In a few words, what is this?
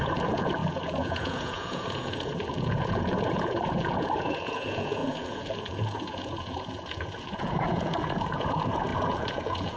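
scuba bubbles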